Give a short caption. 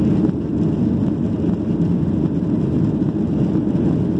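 Steady low rumble of a Ryanair Boeing 737's jet engines and the airflow around it, heard inside the passenger cabin as the plane climbs after takeoff.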